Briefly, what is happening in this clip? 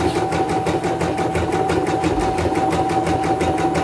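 CNY portable embroidery machine running a test stitch-out after servicing: a fast, even needle clatter over a steady motor whine.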